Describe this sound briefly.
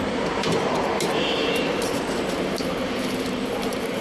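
Food-stall ambience with a steady background hum and scattered clicks and scrapes of a metal spatula working on a jianbing griddle.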